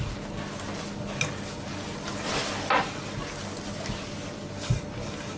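Hand kneading a soft butter-and-flour dough in a glass mixing bowl: quiet squishing and rubbing, with three light knocks spread through it.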